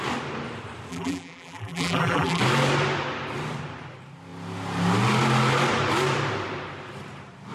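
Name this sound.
monster truck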